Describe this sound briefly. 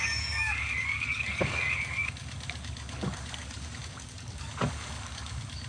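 A frog-like croaking chorus.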